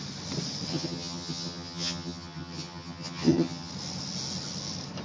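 Fishing boat's engine running with a steady low hum under a constant hiss of wind and water, and one sharp knock a little past halfway.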